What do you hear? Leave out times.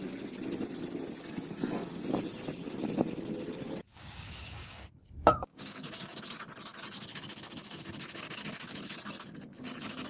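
Small handheld sharpening stone rubbed back and forth along the edge of a steel knife blade held in a vise, a steady scraping with quick even strokes.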